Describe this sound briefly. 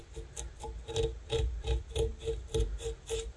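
Velcro dubbing brush raking through silver dubbing spun in a dubbing loop, in quick repeated strokes, teasing out the fibres.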